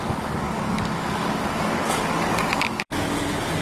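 Steady city street traffic noise, a low rumble of passing cars and trucks, broken by a brief dead gap about three seconds in.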